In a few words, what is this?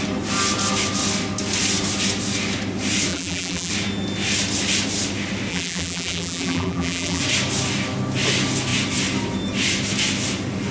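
rubbing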